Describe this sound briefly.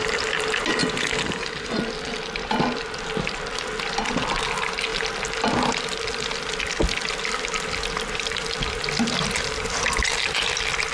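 Pieces of carp frying in hot oil in a pan: a dense sizzle with frequent sharp pops and crackles.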